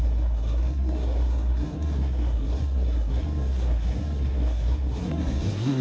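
Race-tuned Lambretta two-stroke scooter engines idling on the starting grid, the nearest engine giving a loud, steady low drone. Near the end the revs rise and waver as the start lights come on.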